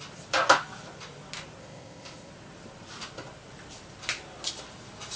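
Plastic whiteboard markers clicking and clacking against each other as they are handled: a few faint knocks, with one louder clack about half a second in.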